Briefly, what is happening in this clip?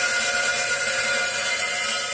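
Lapidary saw's diamond blade cutting through a labradorite slab, with a steady high-pitched grinding whine and hiss.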